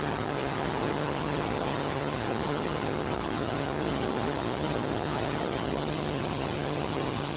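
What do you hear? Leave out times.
Creek rapids: whitewater rushing steadily over and between large boulders.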